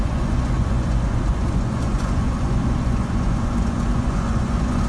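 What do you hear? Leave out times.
Cessna 182's piston engine and propeller droning steadily, heard from inside the cockpit during the landing approach.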